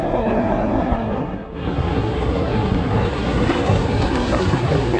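Sea waves washing over the rocks at the shoreline, with wind on the microphone, a steady rushing that dips briefly a little under two seconds in.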